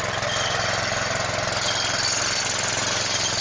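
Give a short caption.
A small engine running steadily and growing gradually louder.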